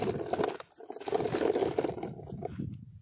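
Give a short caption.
A person's voice making a continuous growling engine noise for a toy dump truck, broken by short pauses for breath, over small scrapes and clicks of a plastic toy truck pushed through dirt.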